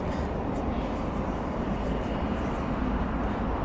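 Jet engines of an AeroLogic Boeing 777F freighter running steadily at taxi thrust as the aircraft turns onto the runway: a continuous low noise with a faint steady hum.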